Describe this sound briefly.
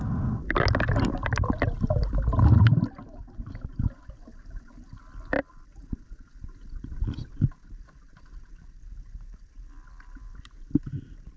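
Underwater sound picked up by a submerged camera.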